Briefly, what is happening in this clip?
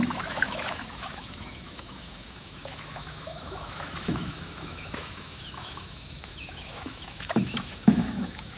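Canoe paddles dipping and pulling through calm water in scattered strokes.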